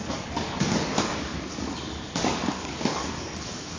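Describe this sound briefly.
Tennis balls struck and bouncing on indoor hard courts: irregular sharp knocks, with indistinct voices, in a large indoor tennis hall.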